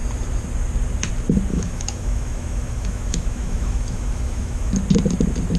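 Vinyl electrical tape being pulled off the roll and wrapped tightly around a LiPo battery pack held in a vise: scattered clicks and crackles, busiest about five seconds in, over a steady background hum.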